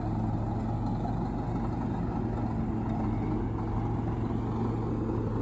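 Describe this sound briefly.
Old crawler bulldozer's engine running steadily as the dozer drives forward on its tracks.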